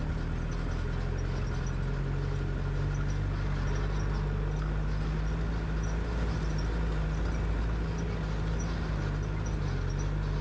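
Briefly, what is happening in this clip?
Engine of an open-top jeep-style 4x4 running steadily at low speed as it crawls along a rough, rocky trail.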